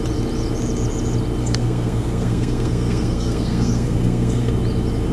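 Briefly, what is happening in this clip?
Steady low hum of the nest-camera audio.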